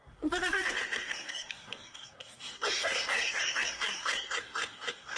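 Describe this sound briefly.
A loud, low thump.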